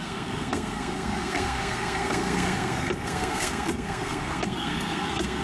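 Bajaj CT110X motorcycle's single-cylinder engine idling steadily, with a sharp tick repeating about every three-quarters of a second.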